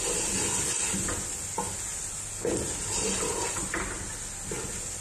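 Wooden spoon stirring chicken and tomato paste in a stainless steel pot, knocking against the pot at irregular moments, over a faint steady sizzle of the paste frying.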